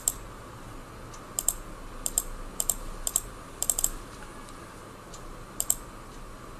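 Computer mouse clicking as text is selected and editor toolbar buttons are pressed: an irregular series of short, sharp clicks, many in quick pairs, over a faint steady hum.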